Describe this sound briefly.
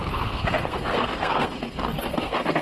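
Mountain bike riding down a rough trail: a continuous clatter of tyres, chain and frame rattling over stones and roots, with many small knocks throughout.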